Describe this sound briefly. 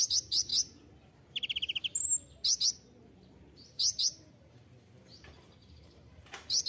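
Male kolibri ninja, a Leptocoma sunbird, singing.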